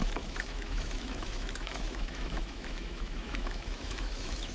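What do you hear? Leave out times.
Bicycle riding with wind rumbling on the microphone in uneven gusts. Scattered clicks and rattles from the bike run through it.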